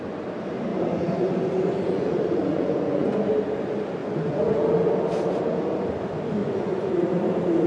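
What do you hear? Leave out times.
Indistinct chatter of many people talking at once in a large hall, a steady babble with no single voice standing out.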